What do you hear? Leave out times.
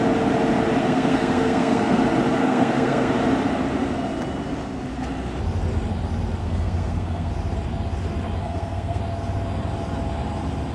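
Coach bus diesel engine working hard, a steady deep drone held at one pitch.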